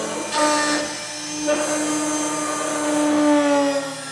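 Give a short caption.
Small CNC engraving machine's high-speed spindle whining as the cutter engraves plastic engraving laminate, with louder bursts of cutting noise.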